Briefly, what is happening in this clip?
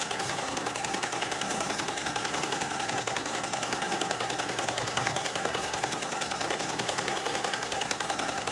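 Richpeace roll-to-roll computerized embroidery machine stitching at speed: a rapid, even clatter of needle strokes over a steady whine.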